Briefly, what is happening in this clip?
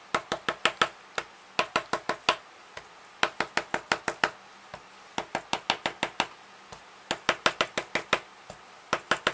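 Pencil eraser tapping ink dots onto paper.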